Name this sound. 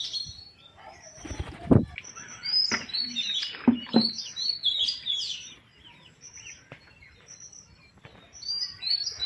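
parakeet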